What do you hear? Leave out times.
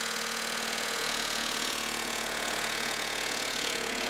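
Ingco 1,350 Nm 20V cordless impact wrench hammering continuously on an M20 nut in a steel test rig.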